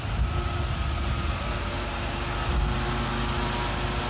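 A motor vehicle engine running steadily: a low rumble with a faint, even hum over it.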